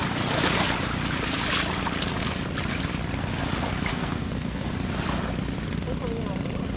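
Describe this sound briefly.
A group of women laughing and shrieking as they splash through shallow sea water.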